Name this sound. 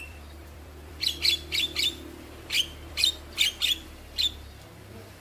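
myna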